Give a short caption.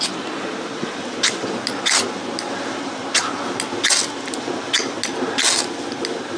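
Small ferrocerium rod scraped with a metal striker to throw sparks: about a dozen short, sharp scrapes at uneven intervals, a few of them longer strokes.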